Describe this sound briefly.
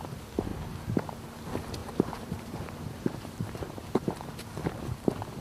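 Hikers' footsteps on a grassy dirt path.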